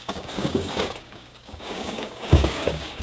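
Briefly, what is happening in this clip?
Cardboard shipping box being cut open with a blade and pulled apart: tape and cardboard scraping and tearing, with irregular knocks from handling the box.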